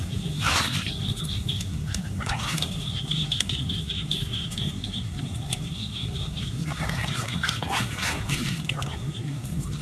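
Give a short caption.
Hands sloshing and splashing in shallow muddy water and working wet mud as it is packed around a bamboo fish trap.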